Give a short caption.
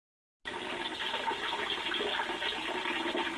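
Steady running and splashing water in a small koi pond, with a few soft low thuds.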